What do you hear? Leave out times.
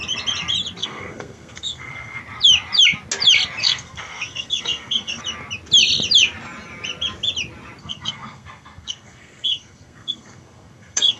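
A brood of 20-day-old Silkie chicks peeping.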